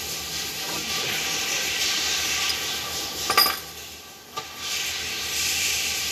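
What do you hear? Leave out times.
Electric fan running with a steady whirring hiss and a faint hum.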